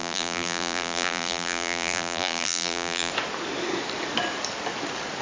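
Close-up eating sounds: chewing corn on the cob, with a string of short wet clicks and crackles and a wooden spoon knocking in a glass bowl of sauce. The clicks come thickest in the first half, the loudest just before the midpoint, then thin out.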